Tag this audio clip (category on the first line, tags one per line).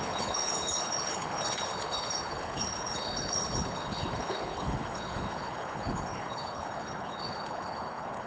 Soundscapes > Other
chimes
clang
jangling
metal
noisy
wind
wind-chimes
windchimes
windy